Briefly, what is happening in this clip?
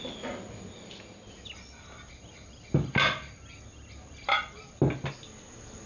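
Kitchen utensils and pots knocking and clinking, about ten separate sharp strikes spaced irregularly.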